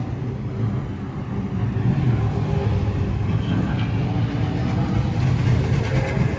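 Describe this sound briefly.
Super late model race cars' V8 engines running at low speed as the cars roll past, rising and falling with occasional sharp throttle blips.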